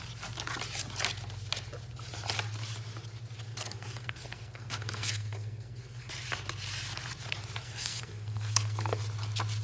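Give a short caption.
Paper pages, fold-outs and cards of a handmade journal being opened and turned by hand, with irregular rustling, crinkling and soft flaps of heavy paper.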